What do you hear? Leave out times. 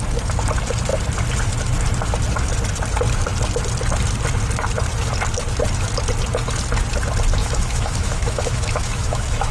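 Water trickling and pouring steadily into a small garden pond.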